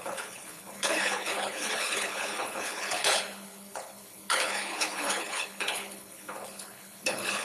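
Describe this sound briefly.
Steel ladle stirring sugar syrup in a metal pot, clinking and scraping against the pot in irregular strokes, while the syrup is checked to see whether the sugar has dissolved.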